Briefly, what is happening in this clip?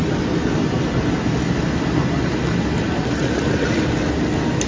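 Steady low rumble and hum of indoor background noise.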